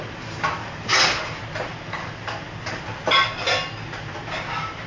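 Steady low hum of a commercial kitchen, with irregular clinks and scrapes of utensils against bowls and pans on top.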